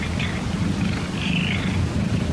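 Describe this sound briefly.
Domestic cat purring steadily close to the microphone, with scattered small clicks of it chewing a string-shaped cat treat.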